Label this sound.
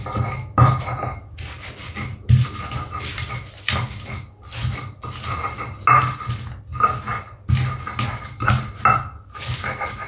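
mortar and pestle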